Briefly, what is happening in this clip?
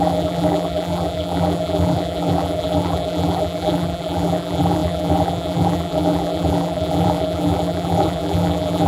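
Vintage Ajax horizontal milling machine taking a cut in aluminium with a 5-inch cutter at about 100 RPM, its spindle driven by a three-phase 8-pole motor on a VFD at 75 Hz. It runs with a steady tone and a regular pulsing from the cut.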